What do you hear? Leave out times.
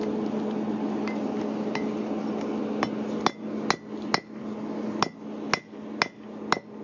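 Hand hammer striking a red-hot steel bolt held in tongs on an anvil, upsetting it to thicken it.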